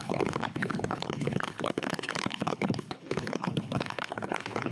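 Rain falling, heard as a dense, irregular patter of many close drop hits.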